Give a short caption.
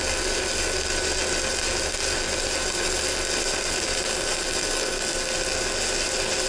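Stick (arc) welding with a NANYA mini inverter welder: the electrode arc gives a steady crackling sizzle as a 2.5 mm rod burns down at about 160 amps.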